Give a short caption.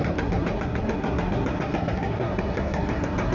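Airbus A320-214's twin CFM56 turbofan jet engines at takeoff power during the takeoff roll.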